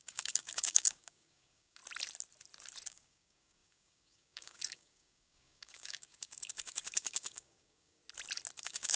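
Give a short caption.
Male Eurasian blackbird bathing, fluttering its wings in shallow water and sending up bouts of splashing. A few short splashes come first.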